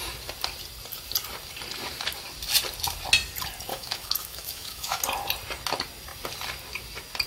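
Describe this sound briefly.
A person chewing a mouthful of sirloin steak and stir-fried vegetables: faint, irregular clicks and crunches, with a few louder clicks among them.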